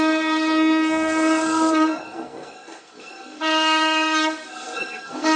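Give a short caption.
Train horn sounding the long-long-short-long grade-crossing signal, all on one steady note.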